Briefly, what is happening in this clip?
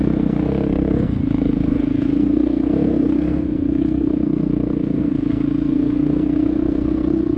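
An engine running steadily at speed.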